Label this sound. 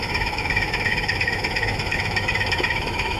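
model locomotive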